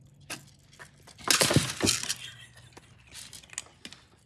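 A kitten crashing into its food dish and a raised feeder with clear bowls: a loud clatter of dish and bowls knocking about on a tile floor, with kibble scattering, about one and a half seconds in. A few smaller clinks follow.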